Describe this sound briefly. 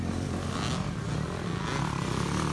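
Motocross dirt bikes' engines revving and running as the bikes race past over the course, their pitch wavering up and down with the throttle.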